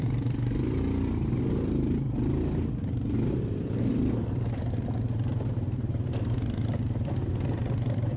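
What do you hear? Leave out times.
ATV engine running at a steady pace heard from the machine itself as it is ridden over a rough, muddy dirt trail, with knocks and rattles from the bumps.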